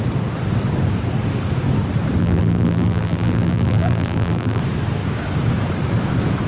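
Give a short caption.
Wind buffeting the microphone.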